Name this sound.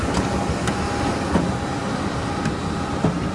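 airport apron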